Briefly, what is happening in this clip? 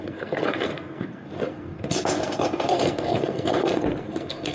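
Hands rummaging through small tools and parts on a workbench, searching for insulating sleeving.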